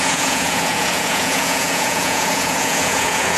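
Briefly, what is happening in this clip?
Tractor-driven wheat thresher running steadily under load as wheat straw is fed in: a constant engine drone with the threshing machine's whirring and rushing chaff over it.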